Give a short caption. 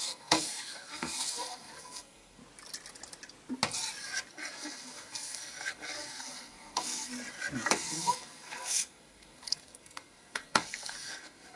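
A spoon stirring a thick, thickening grape-must pudding in a stainless steel pot, scraping the bottom and sides in uneven strokes.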